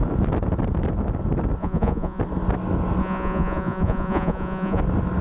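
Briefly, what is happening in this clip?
Suzuki 115 outboard motor running steadily at speed, driving the boat fast across the water, with wind noise on the microphone.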